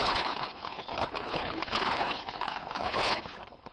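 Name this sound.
plastic sheet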